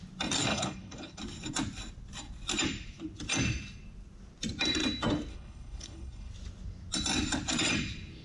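Metal clutch plates scraping and clinking as they are worked by hand into a transmission clutch drum, in about eight short rasping strokes, a few with a brief metallic ring.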